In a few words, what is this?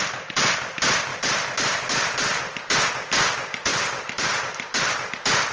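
rifle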